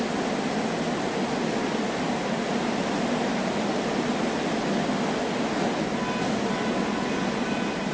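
Daejeon Metro Line 1 electric train standing at an underground platform, its equipment giving a steady, loud hum and hiss. Its doors and the platform screen doors close in the second half, with faint short warning tones as they shut, before it departs.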